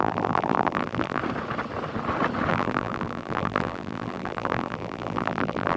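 Wind buffeting the microphone: a loud rushing that swells and dips in gusts.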